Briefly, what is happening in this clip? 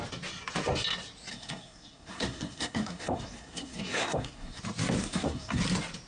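Irregular wooden knocks and scrapes: a wooden stick clattering against a metal cooking pot and the firewood of a wood-fired brick stove.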